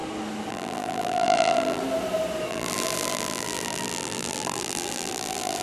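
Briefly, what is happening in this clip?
Kintetsu 3200 series electric train's VVVF inverter whining in falling tones as it brakes to a stop at a platform.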